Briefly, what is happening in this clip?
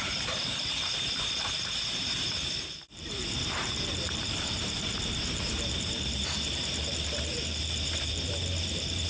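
Steady chorus of night insects: high, continuous trilling with a pulsing upper band, over a low background rumble.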